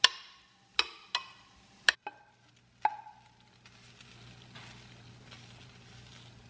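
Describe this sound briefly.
A metal spoon clinking and scraping against a ceramic baking dish as sauce, rice and vegetables are spooned in and stirred, in clusters of sharp clinks, over a steady low hum.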